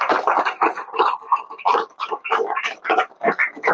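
Audience applauding: dense clapping at first that thins out into irregular, scattered claps.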